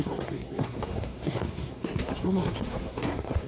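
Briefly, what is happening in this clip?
Footsteps of several people in rubber boots walking a muddy, leaf-covered trail, an uneven run of soft scuffs and squelches.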